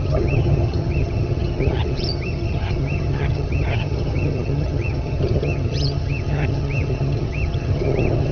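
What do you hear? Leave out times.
Animal calls.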